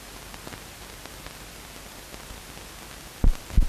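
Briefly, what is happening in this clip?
Steady hiss from the empty sound track of a silent film, broken by short low thumps.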